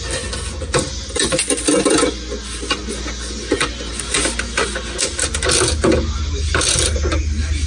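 Irregular metal clicks and clinks as galvanized steel pipe strapping and its bolt hardware are handled and a socket ratchet tightens the strap's nut. The loudest cluster of knocks comes about one and a half seconds in.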